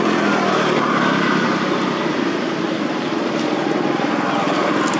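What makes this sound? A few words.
traffic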